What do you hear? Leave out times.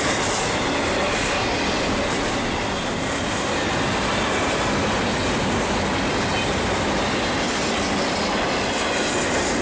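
Intermodal freight train's double-stack well cars rolling past close by.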